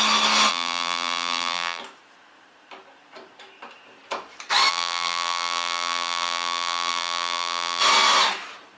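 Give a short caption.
Small cordless electric screwdriver driving switch mounting screws into an electrical box.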